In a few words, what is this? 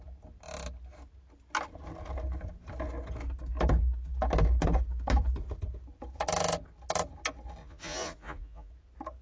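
drill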